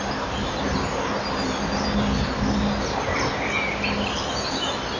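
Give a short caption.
Common kingfisher calls picked up inside the nest burrow.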